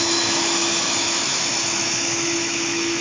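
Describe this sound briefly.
Home-made coffee roaster running: a Skil 2000 W heat gun blowing hot air into an insulated stainless steel pot while an egg-beater motor stirs the beans. A steady rushing air noise with a constant motor hum.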